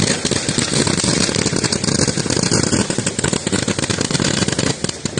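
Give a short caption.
Hawk-Zooka 2.0, a 2000-shot roman candle launcher, firing a dense, continuous stream of shots that blur into a rapid crackling rush.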